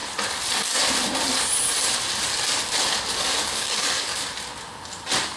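Clear plastic garment bag crinkling and rustling as a folded top is handled and pulled out of it, with several louder crackles in the first half and a single sharp click near the end.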